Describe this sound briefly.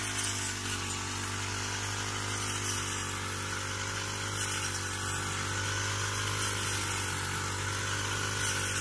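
Small petrol engine of a shoulder-slung brush cutter with a wheat-reaper attachment running steadily at cutting speed, its pitch wavering a little under load, with short crackles now and then as the blade cuts through standing wheat stalks.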